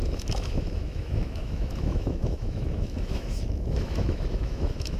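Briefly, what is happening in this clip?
Wind buffeting the action camera's microphone over the rumble of a Yeti SB6 mountain bike's knobby tyres rolling fast on a dry dirt trail, with scattered sharp clicks and rattles from the bike over bumps.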